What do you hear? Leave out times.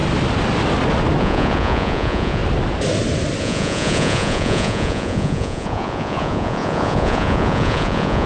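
Gulf surf breaking on a beach, with wind buffeting the microphone.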